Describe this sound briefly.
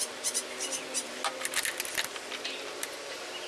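Irregular metallic clicks and clinks of a torque wrench and socket tightening the exhaust manifold nuts on a Z20LET engine.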